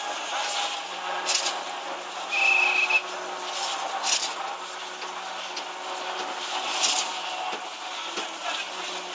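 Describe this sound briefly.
A truck-mounted concrete pump runs with a steady engine hum.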